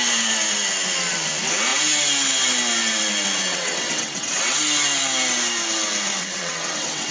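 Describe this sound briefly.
Suzuki GT200 X5's two-stroke twin engine idling steadily.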